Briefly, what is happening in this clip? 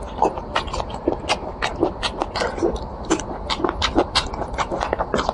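Close-miked mouth sounds of someone eating curry and rice.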